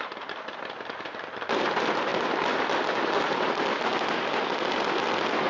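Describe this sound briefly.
A starmine fireworks barrage, with many shells fired in rapid succession bursting and crackling.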